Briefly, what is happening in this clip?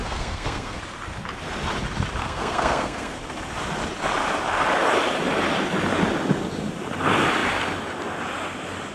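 Skis hissing and scraping across groomed piste snow through a series of turns, the noise swelling and fading with each turn, with wind buffeting the microphone.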